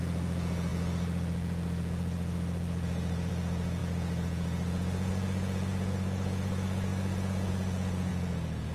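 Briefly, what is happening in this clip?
Jeep Cherokee XJ engine held at high revs under load while pulling a stuck vehicle, its tyres digging into sand.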